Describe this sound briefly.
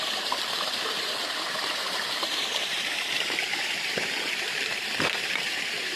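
Rain-swollen creek water flowing steadily over rocks in a normally dry creek bed, runoff after heavy rain.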